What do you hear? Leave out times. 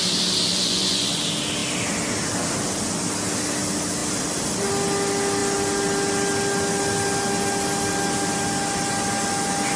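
CNC wood router's spindle running.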